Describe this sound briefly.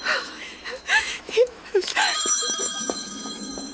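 Mobile phone ringtone.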